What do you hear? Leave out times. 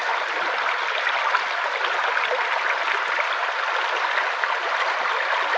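Shallow woodland stream flowing over stones: a steady rush of running water, light in the low end.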